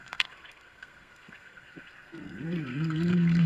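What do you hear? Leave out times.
Scuba diver breathing through a regulator underwater.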